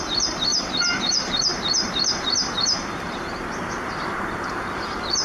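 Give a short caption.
Ashy prinia singing.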